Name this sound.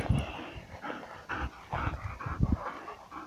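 dog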